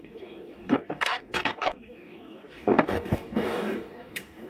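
A blue glass baking dish handled and set down on a granite countertop: a few light knocks, then a louder clatter of glass about three seconds in and a last sharp tick.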